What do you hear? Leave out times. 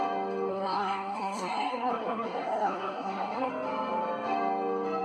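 Church tower bells change ringing: a ring of bells, each swung by a bell rope, struck one after another in a steady, even rhythm, their tones overlapping.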